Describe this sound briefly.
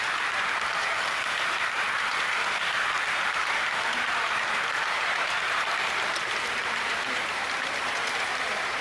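HO scale freight cars rolling past on model track: a steady rushing of small metal wheels on the rails, full of fine rapid clicks.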